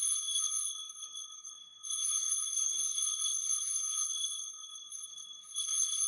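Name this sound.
altar bell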